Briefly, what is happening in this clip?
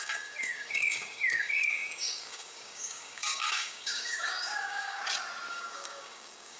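Birds chirping and calling on and off, with scattered knocks and clatters from things being handled.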